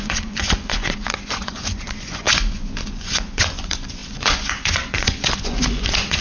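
A tarot deck being shuffled by hand: a run of irregular quick card slaps and clicks, coming faster near the end.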